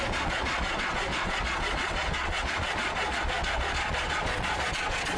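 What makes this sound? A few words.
hand saw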